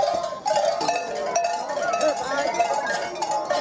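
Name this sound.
metal clinking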